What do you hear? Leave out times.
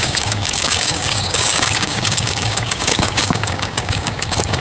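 Garden hoe chopping and scraping into soil and straw mulch.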